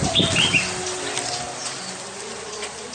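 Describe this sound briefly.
Red-whiskered bulbuls calling in short chirps.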